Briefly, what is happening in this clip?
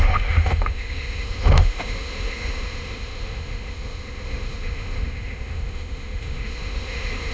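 Wind buffeting an action camera's microphone with a steady low rumble, over the soft wash of small waves breaking on the shore.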